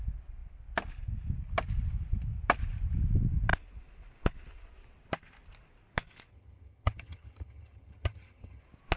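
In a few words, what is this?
machete chopping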